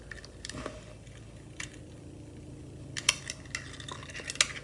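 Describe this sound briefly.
Scattered small clicks and scrapes of a metal belt clip pressed and pushed against the plastic back of a garage door remote, which it won't slide into; the sharpest click comes late on.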